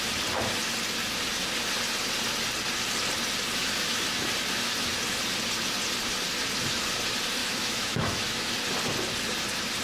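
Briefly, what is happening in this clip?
Cubed raw chicken sizzling in melting butter in a nonstick frying pan.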